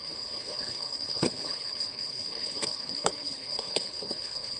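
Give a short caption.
Crickets trilling, one steady high-pitched tone.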